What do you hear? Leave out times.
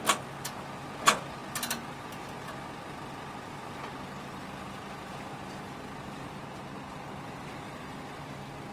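Flatbed tow truck's engine idling steadily.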